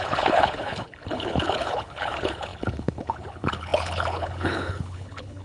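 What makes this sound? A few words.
water splashing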